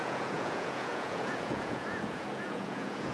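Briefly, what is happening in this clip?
Rushing water and wind noise on the microphone as a fishing boat with an outboard motor speeds through choppy inlet water, its hull and wake splashing.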